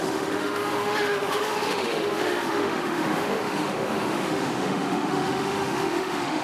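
A field of race trucks running at speed around a short oval track, several engine notes overlapping. Engine pitch falls as trucks go by, once at the start and again about one and a half seconds in.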